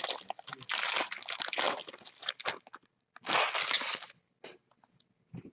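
Clear plastic wrapping on a trading-card box being torn and crumpled by hand. It crackles densely for about three seconds and again briefly around three and a half seconds in, then gives way to a few light taps.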